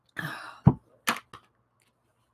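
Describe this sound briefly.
A few sharp clicks and taps of a black plastic coffee-cup lid and other small craft items being handled on a tabletop.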